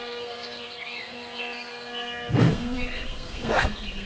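A flying insect buzzing in one steady tone while birds chirp over it. About two-thirds of the way in the sound turns much louder, with a low rumble and a sweep rising in pitch near the end, like the insect passing close.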